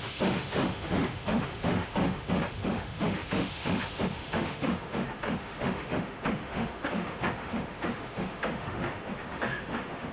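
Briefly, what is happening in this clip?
Steam locomotive hauling a freight train.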